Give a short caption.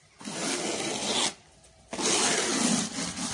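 A hand trowel scraping and spreading a cement-based insulating coating over a concrete roof deck. It goes in five long, rasping strokes with short pauses between them.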